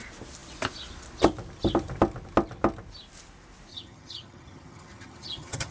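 Knocking on a front door: one knock about half a second in, then a quick run of about six sharp raps over the next two seconds. Birds chirp with short falling notes in the background.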